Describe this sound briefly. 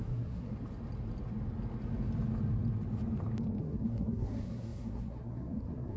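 Steady low drone of a car's road and engine noise heard from inside the moving car's cabin.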